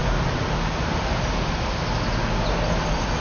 Jean Monnet park, Sint-Agatha-Berchem, Belgium - Serenity of insane
Sitting on the bench, with planes passing by every 3.5 minutes... In the distance, continuously, the noise of the traffic on the ring road... Plenitude of these alienated modern times.